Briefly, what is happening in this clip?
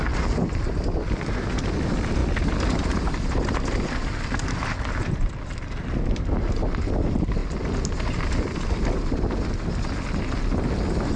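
Enduro motorcycle riding a trail, its low engine rumble mostly buried under steady wind noise on the microphone.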